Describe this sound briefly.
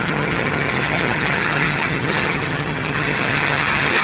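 Steady outdoor noise, with wind buffeting the microphone over a low general rumble.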